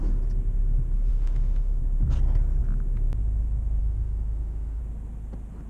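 Road and engine noise inside a moving car's cabin: a steady low rumble with a few faint clicks, easing off over the last couple of seconds.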